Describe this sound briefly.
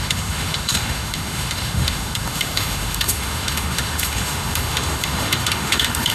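Walking outdoors: scattered light clicks and ticks from footsteps and carried gear, with the rustle of handling on the microphone.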